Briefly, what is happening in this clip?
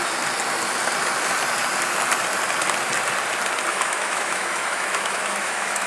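OO/HO scale model freight train rolling past on the layout's track: a steady rushing rattle of wheels on rail.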